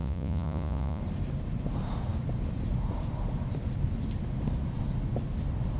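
Dry-erase marker writing on a whiteboard: a quiet run of short, high-pitched strokes in quick succession.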